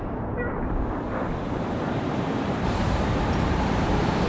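City street traffic ambience: a steady wash of vehicle noise that grows fuller and brighter about three seconds in.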